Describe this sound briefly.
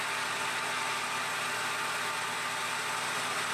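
PM-727M milling machine with an end mill side-cutting a metal bar under flood coolant: a steady, dense machining whir with a few steady tones.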